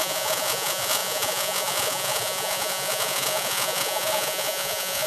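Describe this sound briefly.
Mist coolant hissing steadily while a Bridgeport milling machine takes a heavy cut with a half-inch three-flute carbide end mill, with a steady whine held throughout.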